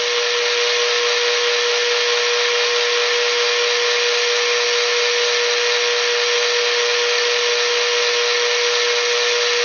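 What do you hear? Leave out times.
Metal lathe running in back gear at its slowest speed during a screwcutting pass on a fine thread: a loud, steady whine with one strong tone.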